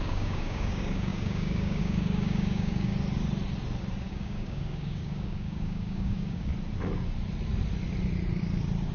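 A coach bus's diesel engine running steadily as the bus pulls away, mixed with motorbikes riding past. There is one sharp click about seven seconds in.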